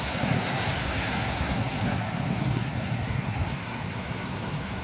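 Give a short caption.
Ocean surf breaking and washing up on a sandy beach, a steady hiss, with wind buffeting the microphone in a low rumble.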